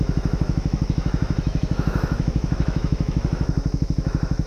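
Motorcycle engine idling steadily: an even, rapid putter of about fifteen beats a second.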